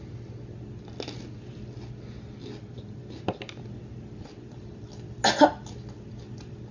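A person chewing a raw jalapeño pepper, with faint mouth and breathing noises and a sharp click about three and a half seconds in, then a short, loud double cough about five and a half seconds in as the pepper's heat hits.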